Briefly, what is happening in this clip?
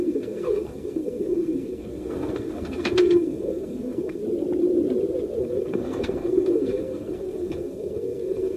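A flock of Serbian highflyer pigeons cooing, many low coos overlapping into a steady chorus, with a few short sharp noises now and then.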